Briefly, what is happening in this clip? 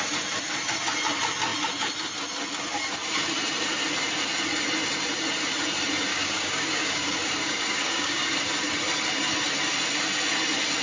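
Band sawmill running steadily, its blade sawing a thick slab off a black acacia log.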